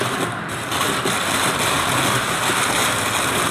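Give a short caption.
Lumps of charcoal being picked up and set down one after another on a paper plate that rests on a plastic sheet: long stretches of crinkling and rustling, with a few sharp clicks as pieces land.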